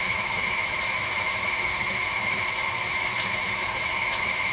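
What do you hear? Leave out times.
KitchenAid Artisan 5-quart stand mixer's motor running steadily while its flex edge beater mixes cookie dough.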